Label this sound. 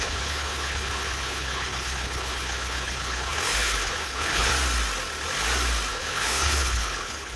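diesel engine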